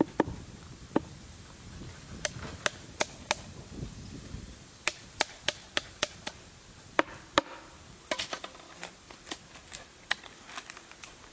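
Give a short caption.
A series of irregular sharp knocks and taps.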